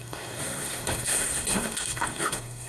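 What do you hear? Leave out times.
Light clicks and small rattles of hands handling a 3D printer frame built from threaded rod, smooth steel rods, nuts and bearings.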